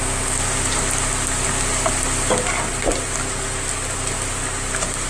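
Sun-dried leftover rice frying in hot oil in a pan: a steady quiet sizzle with scattered small crackles as a slotted spoon stirs the grains, which are puffing up on their way to light brown.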